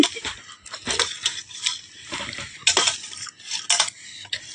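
Metal spoons clinking and scraping against a steel plate of soupy noodles: scattered light clinks, the sharpest about three and four seconds in.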